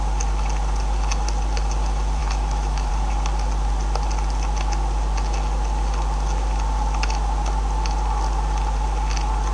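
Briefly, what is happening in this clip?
Two North American beavers feeding on seed and grain, their chewing and crunching heard as rapid, irregular small clicks, over a steady hum from the camera's microphone.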